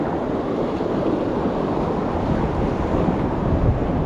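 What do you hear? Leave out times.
Whitewater rapids rushing steadily, with wind buffeting the microphone.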